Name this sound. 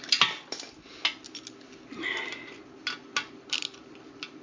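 hand tools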